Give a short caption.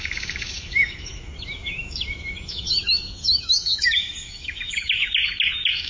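Woodland songbirds singing and chirping, with overlapping calls and fast trills of several birds.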